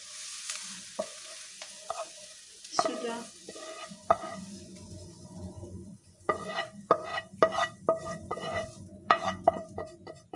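Fried onion and carrot being scraped out of a hot frying pan into a pot, with a faint sizzle near the start. In the second half the spatula knocks against the pan in a run of sharp clacks, about one or two a second.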